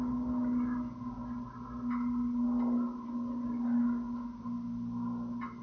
Klondike Park Overlook, Augusta, Missouri, USA - Klondike Park Overlook Plane
Sounds of voices and a plane overhead from contact mics attached to wire running between the rails of a wood fence on top of a bluff overlooking the Missouri River and Labadie Energy Center in Klondike Park. Klondike Park is at the site of the former Klondike Sandstone Quarry, which was founded in 1898 and closed in 1983. Sandstone was crushed on site and then shipped by railroad to be used in the manufacture of glass. The Lewis and Clark Expedition passed by here in 1804. Labadie Energy Center is a coal-fired power plant that emits 15,508,284 metric tons of carbon dioxide a year and a constant drone that can be heard in the park 1.3 miles away from the plant.